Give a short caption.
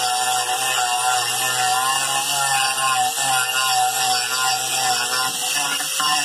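Angle grinder fitted with a coarse 24-grit carbide disc grinding down the rough chainsaw-cut face of a wooden plank. A continuous motor whine that wavers slightly in pitch as the disc bears on the wood.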